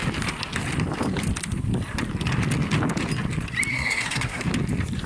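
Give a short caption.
Wind buffeting the microphone in an uneven, gusty low rumble.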